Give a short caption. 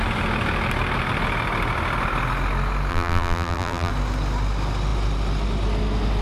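Diesel engines of fire trucks running as the trucks roll slowly past one after another.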